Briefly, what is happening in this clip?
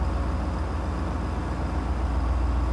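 A tugboat's 450-horsepower engines running at a constant speed.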